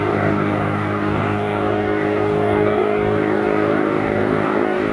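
Steady mechanical drone with a constant low pitch, over a continuous outdoor background noise.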